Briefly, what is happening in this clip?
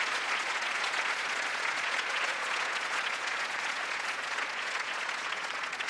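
Large audience applauding.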